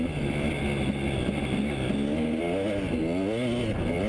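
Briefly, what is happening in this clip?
A 2009 KTM 300 EXC Sixdays two-stroke single-cylinder enduro engine being ridden hard, its revs rising and falling again and again as the throttle is worked.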